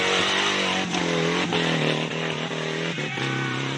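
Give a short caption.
Off-road tubular buggy's engine running hard as the car climbs through deep mud.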